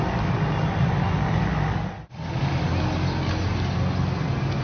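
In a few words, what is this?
ambient noise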